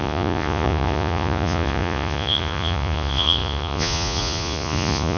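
A bus engine running low and steady, with a burst of hissing air from its air system about three and a half seconds in that lasts just over a second. A few faint high chirps come shortly before the hiss.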